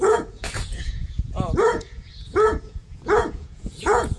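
A dog barking repeatedly in short, evenly spaced barks, about one every three-quarters of a second.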